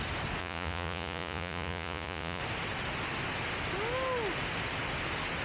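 Mumbuluma waterfall cascading close by: a loud, steady rush of falling water. About three and a half seconds in, a short tone rises and falls briefly over it.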